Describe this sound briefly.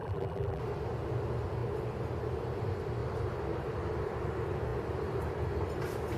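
Steady low mechanical rumble with a constant hum.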